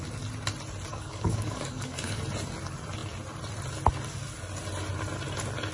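Grated carrots bubbling in milk in a kadhai on high heat, being stirred with a spoon scraping through the pan, as the milk is cooked down for gajar ka halwa. A sharp knock of the spoon on the pan comes about four seconds in.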